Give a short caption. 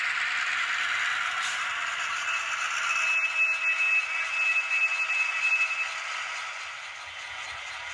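HO-scale model diesel locomotive fitted with a SoundTraxx Tsunami2 sound decoder, running past close by.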